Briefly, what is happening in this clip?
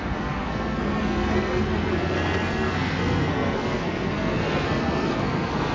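Steady traffic and engine noise with no single clear source.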